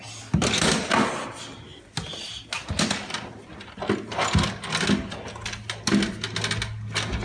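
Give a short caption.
Plastic toy vacuum cleaner knocking and rattling against wooden stair treads as it is pushed and lifted step to step.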